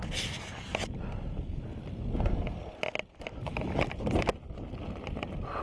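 Orbea mountain bike descending a rough dirt trail and rolling onto gravel: tyres rumbling and crunching over dirt and stones, with sharp knocks and rattles from the bike as it hits bumps.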